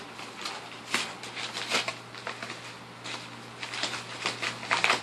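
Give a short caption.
Kraft padded mailer envelope being torn and peeled open by hand.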